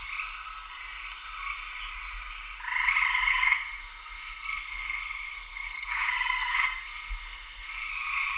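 A chorus of many frogs calling together, a steady pulsing din that swells louder twice, around the middle and again later.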